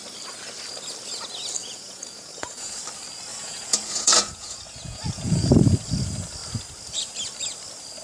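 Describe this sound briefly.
Outdoor rural ambience with birds chirping, broken by clinks of steel cooking pots and a lid being handled.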